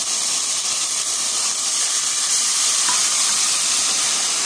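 Blended onion sizzling as it goes into hot olive oil in a stainless steel pot: a steady frying hiss.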